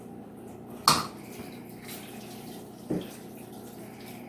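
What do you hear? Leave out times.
Thick honey-and-soy sauce poured from a skillet onto chicken in a glass baking dish, pouring and dripping softly. Two short knocks of the pan against the glass dish.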